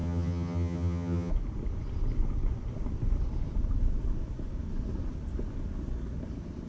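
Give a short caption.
Wind buffeting the microphone.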